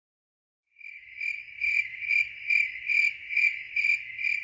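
A cricket chirping in a steady, even rhythm, a little over two high-pitched chirps a second, starting about a second in.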